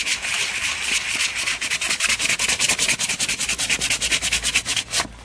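A freshly whittled wooden spoon being sanded by hand on a sheet of wet-and-dry sandpaper: a rapid scratchy rubbing made of many quick, short back-and-forth strokes, several a second. It stops abruptly near the end.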